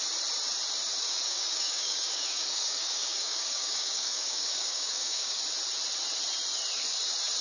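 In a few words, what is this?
kitten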